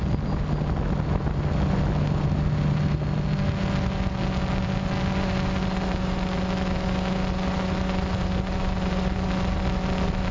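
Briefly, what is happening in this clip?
DJI Phantom quadcopter's electric motors and propellers humming steadily, heard from a GoPro mounted on the drone, with wind buffeting the microphone.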